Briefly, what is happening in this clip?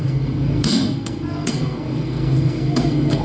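Steady low machine hum in a bakery.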